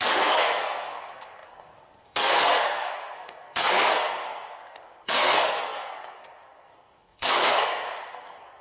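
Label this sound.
pistol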